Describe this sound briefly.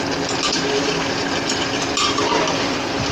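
A spatula stirring potato and tinda pieces in an open pressure cooker, knocking and scraping against the pot at irregular intervals over a steady sizzle of the vegetables cooking.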